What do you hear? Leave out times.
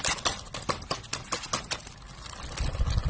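A small electric desk fan running with a steady hum and a low rumble of moving air.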